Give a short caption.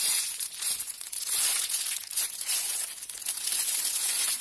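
Clear plastic bags crinkling as the squishy toys inside them are picked up, squeezed and turned over by hand.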